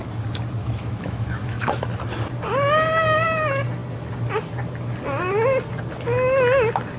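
Newborn Boxer puppy crying in high-pitched squeals: four cries in the second half, the first a long even one, the later ones shorter and wavering in pitch.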